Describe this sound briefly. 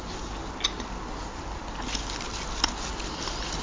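A person chewing a bite of toasted bread topped with caviar: faint, scattered small crunches and clicks.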